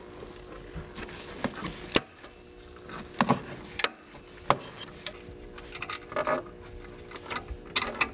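Light metallic clicks and clinks of a ratchet and 12 mm socket working the timing belt tensioner bolt on an engine, heard as scattered single clicks and then a quicker run of clicks near the end.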